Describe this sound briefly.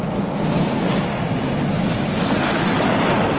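Wind buffeting the microphone and choppy waves splashing.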